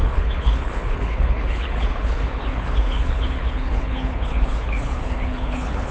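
Outdoor ambience dominated by a steady low rumble, with a few faint short bird chirps.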